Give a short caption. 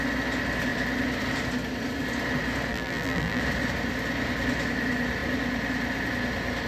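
Scania CN113CLL city bus heard from inside the passenger cabin: the engine runs with a steady hum and a constant high whine over it, and a few brief rattles from the interior.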